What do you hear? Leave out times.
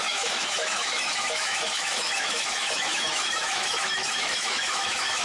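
A protesting crowd banging pots and pans (a cacerolada): a dense, steady metallic clanging and rattling with a ringing edge, without a break.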